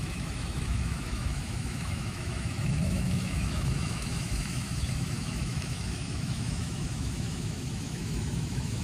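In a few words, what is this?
ambient rumble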